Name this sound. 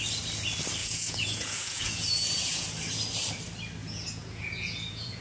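footsteps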